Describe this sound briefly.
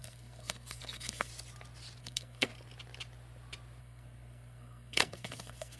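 Origami-paper accordion file being flipped open and handled: dry paper rustles and crisp clicks in scattered clusters.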